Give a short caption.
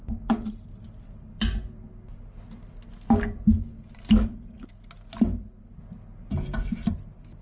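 Kitchen handling sounds: metal tongs knocking and clinking against a stainless steel stockpot, and wet squelching as ingredients are packed into the pot.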